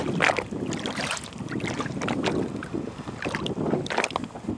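Water sloshing and lapping against the side of a small boat, with irregular slaps and taps, and wind buffeting the microphone.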